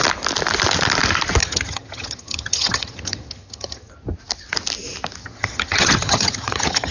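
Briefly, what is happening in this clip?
Brown kraft paper being torn open and crinkled by hand, in irregular rustling rips.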